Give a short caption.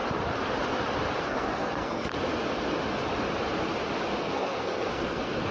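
Steady rushing of flowing creek water.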